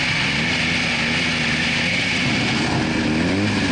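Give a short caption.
2004 Yamaha YZF-R6's inline-four engine idling steadily while stopped, with passing traffic.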